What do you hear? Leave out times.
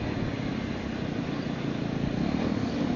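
Motorcycle engine running under the rider at low speed.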